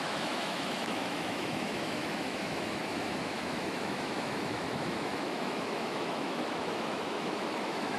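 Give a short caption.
Water from an intermittent karst spring, in full flow, gushing from a rock cleft and cascading down a small rocky stream bed: a steady rushing.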